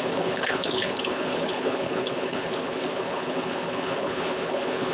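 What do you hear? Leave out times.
Thick, wet chicken-and-creamy-soup mixture dripping and sliding from a glass baking dish into a skillet.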